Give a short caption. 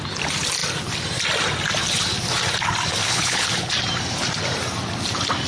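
Irregular splashing and trickling of shallow muddy water as a person wades barefoot through a flooded field and handles catfish in a plastic tub.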